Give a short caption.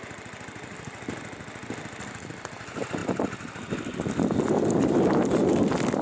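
Motorcycle riding noise: the engine running with wind rushing over the microphone.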